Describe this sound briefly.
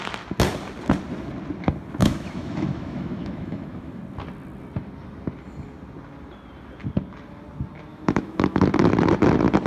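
Fireworks going off: scattered sharp single bangs.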